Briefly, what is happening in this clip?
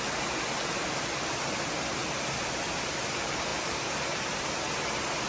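Heavy rain pouring down hard in a steady, unbroken hiss.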